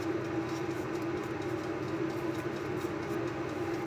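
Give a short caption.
A steady machine hum with one strong low tone, like an appliance motor running.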